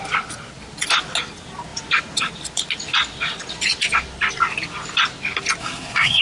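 Origami paper being folded and creased by hand: a run of faint, irregular crinkles and crackles as fingers press and shape the folds.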